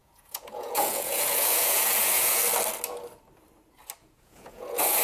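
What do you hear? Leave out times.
Singer knitting machine carriage pushed across the needle bed, knitting a row at each pass.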